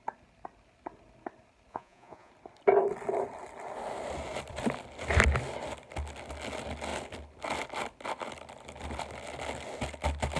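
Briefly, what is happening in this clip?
Chewing and crunching of chocolate close to the microphone. A few faint mouth clicks come first.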